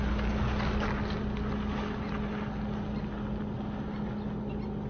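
Suzuki Jimny engine running with a steady hum at one constant pitch, fading slightly over the first two seconds, with wind noise on the microphone.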